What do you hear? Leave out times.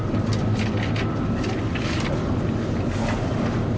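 Tour coach running along a road, heard from inside the cabin: a steady low drone of engine and tyre noise with a few faint ticks.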